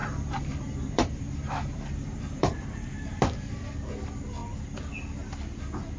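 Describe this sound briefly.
Bolo knife chopping into the husk of a young green coconut.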